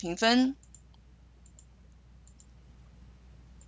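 A few faint, sharp computer mouse clicks spaced out over a quiet background.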